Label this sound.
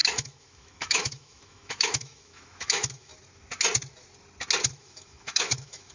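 pile hammer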